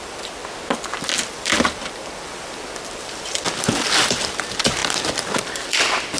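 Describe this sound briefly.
Footsteps through dry forest litter, with irregular sharp cracks of dry twigs and branches snapping and rustling brush.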